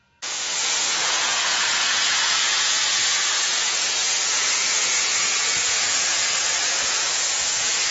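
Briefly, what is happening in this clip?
A freight train passing faintly.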